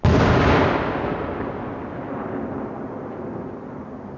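An aerial firework shell bursting with one sharp, loud bang about a quarter second in, followed by a long echoing rumble that slowly fades. Another shell bursts with a bang right at the end.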